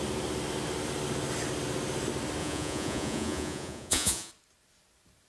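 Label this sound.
table saw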